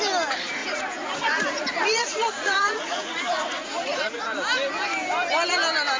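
Crowd chatter: many overlapping voices, many of them high children's voices, talking and calling at once with no single speaker standing out.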